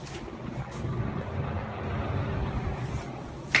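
Steady whir of a running exhaust fan, with uneven low rumbles and light knocks from a handheld camera being carried.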